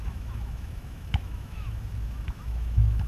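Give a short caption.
A ball being struck by feet, knees or heads in a keepie-uppie game, heard as a few sharp, spaced-out thuds. Gusty wind rumbles on the action camera's microphone underneath.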